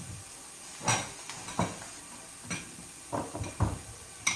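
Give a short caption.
Scattered clinks and knocks of utensils and dishes handled at a kitchen counter.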